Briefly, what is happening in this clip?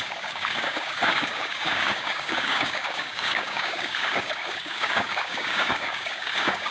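Shallow muddy water being bailed out by hand: quick repeated scoops that splash and slosh as the nearly drained pool is emptied.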